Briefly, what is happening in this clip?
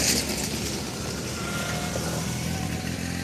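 Small open tracked vehicle driving past on a dirt track: the engine runs steadily under the clatter of tracks and running gear.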